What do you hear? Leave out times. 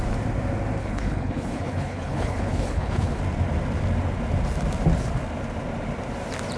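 A car driving.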